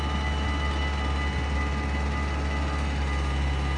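A heavy vehicle's engine running steadily: a deep, even rumble with a thin, steady whine above it.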